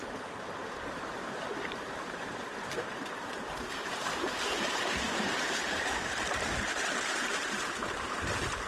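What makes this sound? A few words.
water splashing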